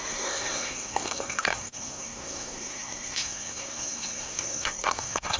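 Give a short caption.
Steady high-pitched insect drone, broken by scattered sharp clicks and knocks.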